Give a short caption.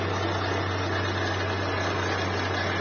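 Truck-mounted borewell drilling rig running steadily while drilling, a loud constant engine noise with a strong low hum under a dense hiss.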